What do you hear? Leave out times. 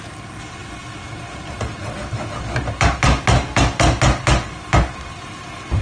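Pepper sauce simmering quietly in the pan while it is stirred.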